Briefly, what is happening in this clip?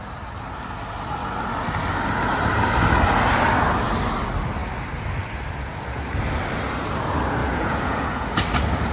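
Lego City passenger train (60197) rolling along plastic Lego track.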